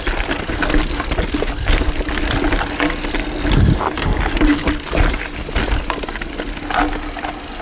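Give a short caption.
Mountain bike ridden fast down a dirt singletrack, heard from a camera mounted on the bike: the bike rattles and clatters over roots and rocks, with a steady low hum and rumble underneath.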